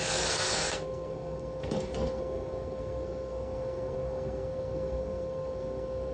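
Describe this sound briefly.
Flux-core wire welder striking a series of short welds.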